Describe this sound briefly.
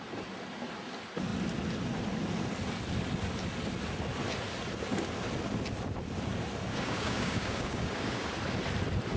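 Wind buffeting the microphone over water rushing and splashing past the hull of a trimaran sailing at speed.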